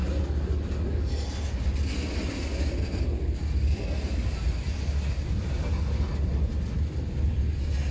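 Freight train cars rolling past close by, a steady rumble of steel wheels on the rails.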